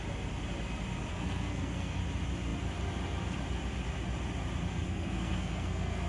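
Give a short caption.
A road tourist train, a locomotive-styled tractor unit towing passenger carriages, drives slowly past close by with a steady, deep engine rumble.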